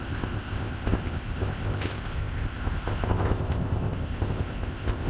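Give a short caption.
Wind buffeting the microphone of a camera riding on a racing bicycle at speed: a loud, steady rumble, with a few short, sharp clicks scattered through it.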